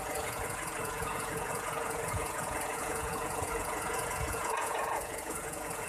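Carburetted Toyota Kijang K-series four-cylinder engine idling steadily with a fine mechanical ticking, running smoothly with its carburettor's power jet freshly reset. A brief voice-like sound is heard about four and a half seconds in.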